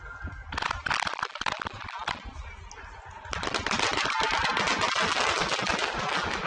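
Fireworks popping and crackling: a quick run of sharp bangs about a second in, then from about halfway a dense, continuous crackle of many rapid pops.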